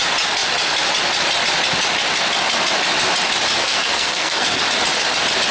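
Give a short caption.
Trenitalia passenger train rolling slowly past: a steady hiss of wheels on rail with a fast, even ticking running through it.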